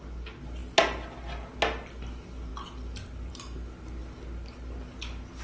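Chewing of soft melon chunks close to the microphone, with small wet mouth clicks. Two sharper, louder sounds stand out about a second apart near the start.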